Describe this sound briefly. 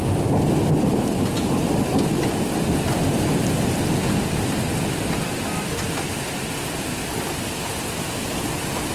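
Heavy thunderstorm: steady hiss of hard rain.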